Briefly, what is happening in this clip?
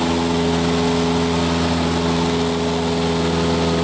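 Piston engine and propeller of a high-wing light aircraft running steadily, heard from inside the cabin as an even drone that does not change.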